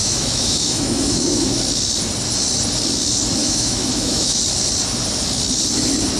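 Insects calling in a chorus of high, buzzing pulses that come about once a second, over a low steady background rumble.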